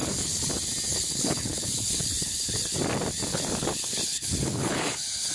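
Zipline trolley running fast along its steel cable, with wind rushing over the microphone: a loud, steady hiss and whir with a wavering high whine.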